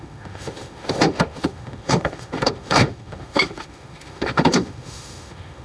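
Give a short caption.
Irregular clicks, knocks and rattles of a plastic trunk-lid trim panel and the tools being handled while the trim is refitted over a newly installed trunk latch, the knocks coming in clusters with short pauses between them.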